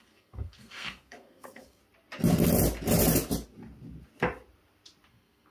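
Shirt fabric rustling as it is smoothed on the Singer ESP260T steam press, then a loud clatter as the press lid is pulled down by its handle and shut, and a sharp click about a second later.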